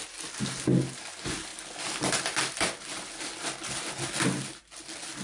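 Clear plastic packaging bag crinkling and rustling as it is pulled off a speaker by hand, with a sharp knock about half a second in.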